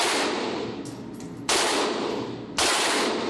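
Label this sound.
rifle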